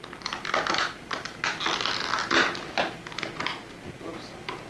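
Paper and packaging crinkling and rustling in irregular bursts as a present is unwrapped, loudest about halfway through.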